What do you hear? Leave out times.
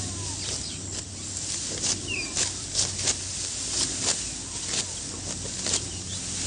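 Hand sickles cutting through dry, ripe rice stalks: a string of sharp, crisp snaps at uneven intervals, with the straw rustling as bundles are gathered.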